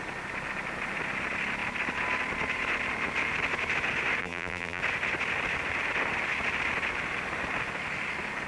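Go-kart at speed heard from an onboard camera: a steady rushing hiss of wind and tyres with a faint motor whine, louder in the middle of the stretch as the kart runs down the straight, then easing toward the next turn.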